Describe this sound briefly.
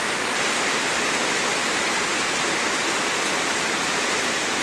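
Rain falling steadily, a continuous even hiss with no let-up.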